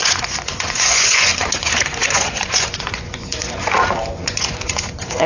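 Foil booster-pack wrapper crinkling and rustling as the cards are worked out of it, with scattered light clicks and taps.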